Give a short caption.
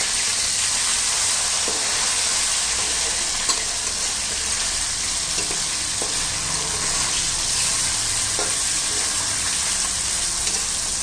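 Fish pieces sizzling steadily in hot oil in a kadai. A steel spatula gives a few sharp scrapes and taps against the pan as the pieces are turned over.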